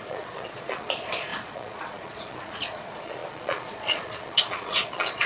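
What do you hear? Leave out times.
Close-miked eating of tteokbokki and sundae.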